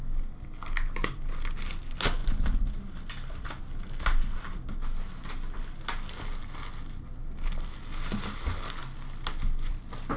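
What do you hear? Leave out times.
Plastic shrink-wrap being torn off a trading-card box and crumpled, an irregular run of crinkles, tears and clicks.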